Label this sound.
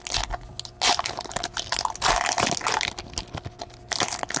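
foil wrapper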